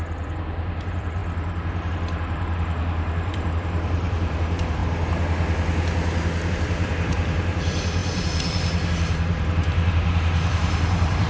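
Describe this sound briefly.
Two TasRail diesel locomotives, 2054 and 2051, hauling loaded coal wagons: a steady low engine drone that grows louder as the train approaches.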